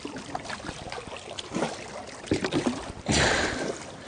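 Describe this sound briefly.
Yellowtail kingfish thrashing and splashing at the water's surface beside the boat as it is grabbed by hand and hauled out.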